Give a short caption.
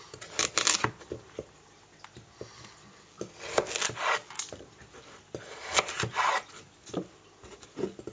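Chef's knife chopping carrots on a wooden cutting board: sharp chops come in irregular bunches, with short pauses between them as the cut pieces are moved aside.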